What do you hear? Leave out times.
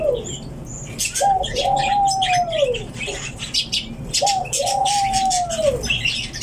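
Eurasian bullfinch piping its call.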